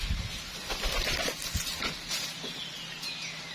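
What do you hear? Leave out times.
A nesting homing pigeon defending its nest against a hand.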